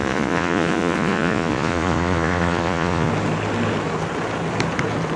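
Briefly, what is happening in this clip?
HO-scale model railroad car rolling along the track, heard from a microphone riding on the car: a steady rolling rumble and hiss.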